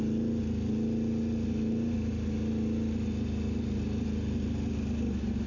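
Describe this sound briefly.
ATV engine running at a steady trail pace, heard close up from a camera mounted on its rack, with small rises and falls in pitch as the throttle eases and opens.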